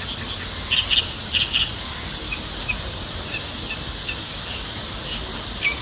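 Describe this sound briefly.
Insects droning steadily with birds chirping in short bursts. The background shifts abruptly a few times where clips are joined.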